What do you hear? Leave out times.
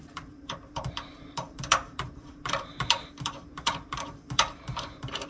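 Irregular small clicks, taps and knocks of a screwdriver and plastic drain fittings being handled while the garbage disposal's drain connections are tightened.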